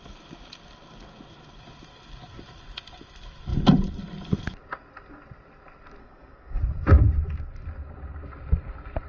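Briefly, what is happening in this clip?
Underwater coral-reef ambience picked up by a camera in its housing: a steady fine crackle of tiny clicks, typical of snapping shrimp.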